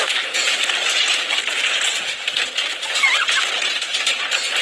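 Birds chirping over a steady hiss, with a quick run of falling chirps about three seconds in and scattered light clicks.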